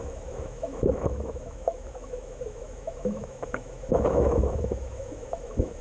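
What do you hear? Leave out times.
Muffled sound from an underwater camera lowered through the ice: scattered irregular knocks and thumps over a steady faint hum.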